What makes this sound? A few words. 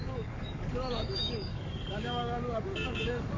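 traffic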